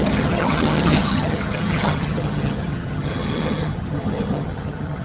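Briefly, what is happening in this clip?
Outdoor creek ambience.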